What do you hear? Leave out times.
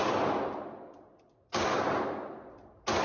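Five pistol shots echoing in an indoor range. The first two come close together.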